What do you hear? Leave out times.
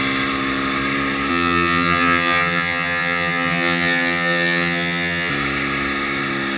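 Yamaha snowmobile engine running under throttle on the move, its pitch rising and falling gently with the throttle.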